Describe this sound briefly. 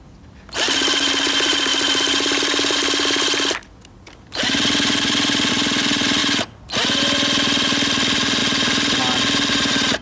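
Cordless drill spinning a nitro RC truck engine over in place of its broken pull starter.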